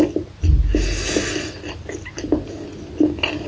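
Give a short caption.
Close-up mouth sounds of a person chewing toast topped with poultry sausage with the mouth closed.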